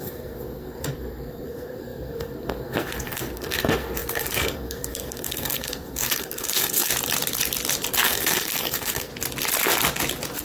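Baseball card pack's wrapper being crinkled and torn open. The crackling starts about two and a half seconds in and grows denser and louder toward the end, then stops.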